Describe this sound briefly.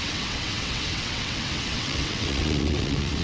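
Heavy rain falling steadily.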